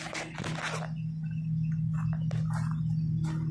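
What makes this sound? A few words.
hum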